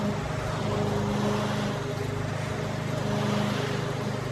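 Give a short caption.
Masport walk-behind petrol lawn mower running steadily as it is pushed across grass, its engine note holding an even pitch.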